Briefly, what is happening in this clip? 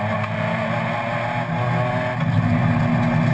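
BMW M3 race car engine heard from inside the cabin under hard acceleration, its pitch climbing as the revs rise.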